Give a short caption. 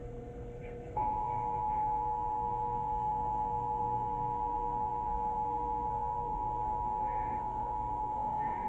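Emergency Alert System attention signal played by a Sage EAS ENDEC relaying a required monthly test.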